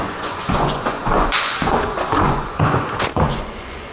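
Footsteps on a wood laminate floor in an empty room, a series of short knocks and thuds about half a second apart.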